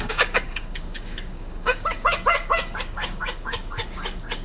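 Yellow-headed Amazon parrot mimicking laughter: a run of short, quick 'ha-ha' notes, about six a second, starting about two seconds in.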